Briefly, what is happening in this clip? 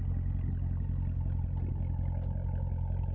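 Dodge Hellcat's supercharged 6.2-litre HEMI V8 running steadily at an even, unchanging pitch.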